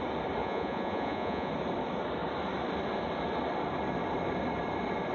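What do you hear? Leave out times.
Cabin noise of a light aircraft on final approach: the engine and propeller drone steadily, mixed with rushing airflow, heard from inside the cockpit.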